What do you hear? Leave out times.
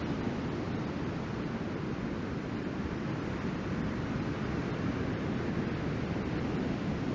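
Ocean surf breaking and washing up the beach: a steady rush of noise, with wind on the microphone.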